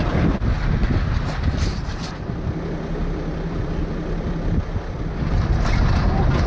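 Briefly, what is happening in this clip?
Safari vehicle driving across the crater floor.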